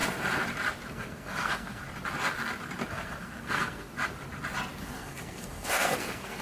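Crumpled paper tissue pressed and rubbed on wet watercolour paper, a series of quiet brief rustles with the loudest about five and a half seconds in: blotting off wet paint to soften hard edges.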